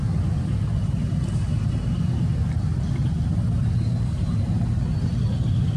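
Steady low rumble at an even level.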